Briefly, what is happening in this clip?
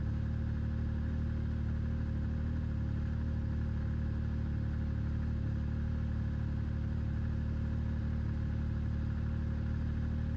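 A trail vehicle's engine running at a steady cruising speed, heard from on board, with a constant low drone and no change in pitch.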